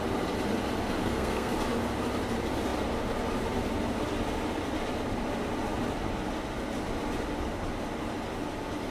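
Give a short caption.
Passenger train departing, its coaches rolling past at close range with a steady, loud noise of steel wheels running on the rails.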